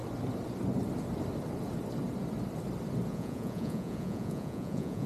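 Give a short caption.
Heavy storm rain pouring down steadily, a dense, even rushing noise.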